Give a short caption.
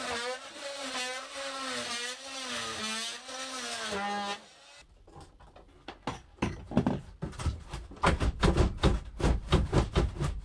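Tearing out a fiberglass boat icebox shell by hand.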